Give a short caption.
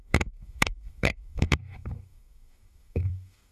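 Handling noise from an action camera being moved and knocked about.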